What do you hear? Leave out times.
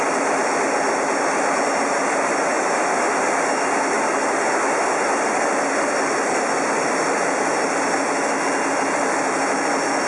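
Loud, steady machinery noise of a ship's engine room, with the ferry's diesel engines running at constant speed.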